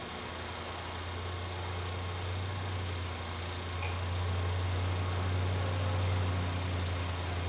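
A low, steady hum that slowly grows louder.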